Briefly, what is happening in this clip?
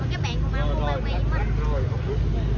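Busy street ambience: crowd chatter over a steady low rumble of traffic.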